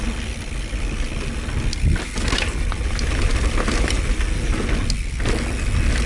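Pivot Switchblade mountain bike ridden fast over a rocky dirt trail: wind buffeting the camera microphone and tyres rolling over gravel, with rattles and sharp knocks from the bike over bumps and one heavy thump about two seconds in.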